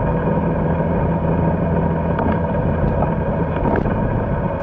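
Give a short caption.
Golf cart driving along a paved road.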